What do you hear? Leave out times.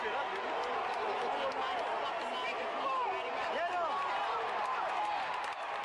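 Large football stadium crowd: many voices talking and shouting at once, loud and steady.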